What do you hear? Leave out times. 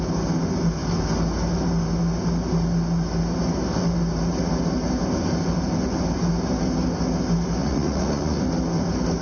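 Formule MTX racing car's carburetted engine, with open intake trumpets, idling steadily just after a basic carburettor setup.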